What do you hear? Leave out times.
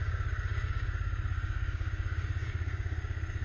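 ATV engine idling steadily, a low rumble with a faint whine above it, swelling slightly a couple of times.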